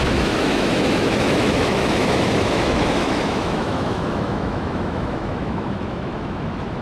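Creek water rushing over rocks, a steady rush that eases off a little through the second half.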